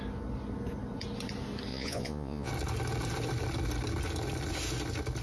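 Glass electric kettle heating water: a low rumble of water coming toward the boil, growing louder about two and a half seconds in as bubbles stream up.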